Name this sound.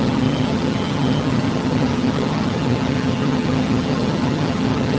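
appliance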